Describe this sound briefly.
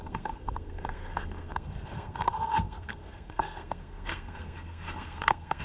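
Scattered clicks, knocks and scraping from a handheld camera being moved about inside an enclosed bubble chairlift seat.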